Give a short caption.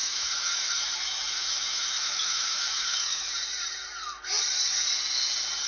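Small Plessey aircraft DC squirrel-cage blower motor (rated 27.5 V, 11,200 RPM) running fast on 24 volts: a loud, steady high-pitched whine and rush of air, like a jet engine.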